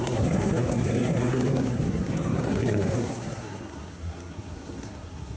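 Whirlpool dishwasher running after its clogged spray path has been cleared: a low motor hum under a rushing wash of noise, loudest in the first half.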